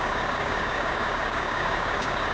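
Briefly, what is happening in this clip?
Caterpillar C12 diesel engine of an Oshkosh MTVR 7-ton truck running steadily as the truck is driven forward.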